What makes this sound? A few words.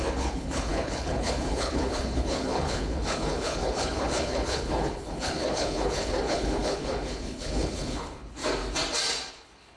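power saw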